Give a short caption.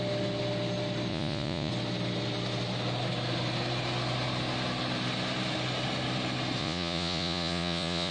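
Kubota mini excavator's diesel engine running steadily while the arm scoops sludge from a drain.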